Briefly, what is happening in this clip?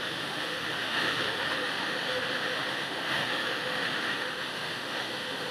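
Steady drone of a sorghum processing line's machinery running, with a steady hum and scattered light ticks.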